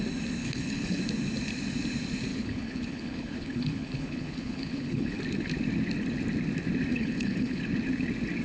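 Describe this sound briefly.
Underwater sound of a scuba diver breathing: a steady bubbling rumble from exhaled air.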